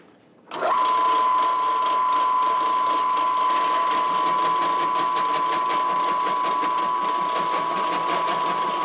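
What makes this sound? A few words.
hole saw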